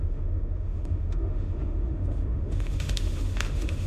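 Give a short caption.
Steady low rumble of a car driving.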